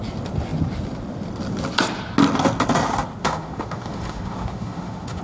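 Skateboard wheels rolling on asphalt, with a few sharp clacks of the board against the ground a little over two to nearly three and a half seconds in, the loudest about halfway through.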